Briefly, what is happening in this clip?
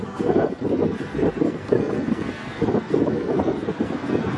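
Wind buffeting the microphone in uneven gusts, a loud low rush.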